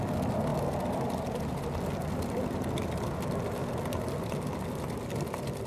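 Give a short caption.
Homemade soda-can alcohol stove burning on methylated spirits, its ring of side jets lit.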